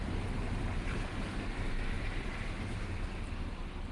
三星鄉義德村, Yilan County - Parking lot
In front of the convenience store, Parking lot, Rainy Day, Small village, Traffic Sound
Sony PCM D50+ Soundman OKM II